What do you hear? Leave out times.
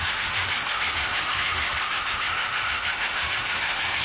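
Model train running on the layout's track, its wheels clicking over the rail joints in a quick, even rhythm over a steady high whine, growing louder as it approaches.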